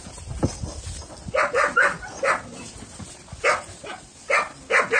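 Central Asian Shepherd dog barking: about eight short barks in uneven bursts, starting about one and a half seconds in.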